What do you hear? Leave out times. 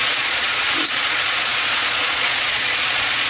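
Thin-cut marinated beef short ribs sizzling steadily as they fry in a nonstick pan, with a steady low hum underneath.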